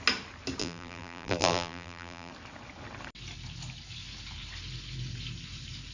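A metal spoon stirring a bamboo-shoot and coconut-milk curry in a wok, with a few sharp clicks against the pan. About halfway through, a steady wet pouring as the curry and its broth slide from the wok into a serving bowl.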